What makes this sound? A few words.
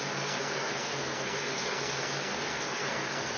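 shower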